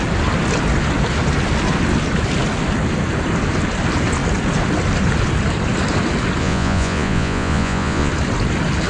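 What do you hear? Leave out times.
Steady rush of flowing river water mixed with wind on the microphone.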